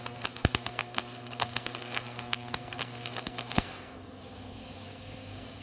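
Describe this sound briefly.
Arc welding.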